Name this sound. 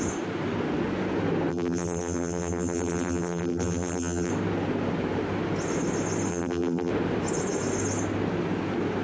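chirps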